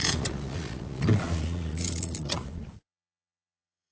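Low rumbling background ambience with a few short rattling, clattering noises and clicks, cutting off suddenly to total silence about three seconds in.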